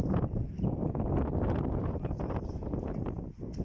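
Wind buffeting the phone's microphone: a steady low rumble with scattered short crackles.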